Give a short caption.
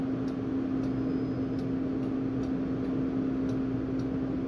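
Drilling rig floor machinery running: a steady, loud mechanical hum with a constant low tone and faint, evenly spaced ticking over it.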